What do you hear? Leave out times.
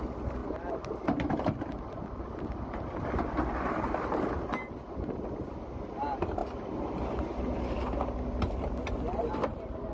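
Block ice being broken up with a long-handled metal blade on a boat's deck: sharp, irregular strikes of metal into ice, with chunks knocking about, over the steady low hum of the boat's running engine.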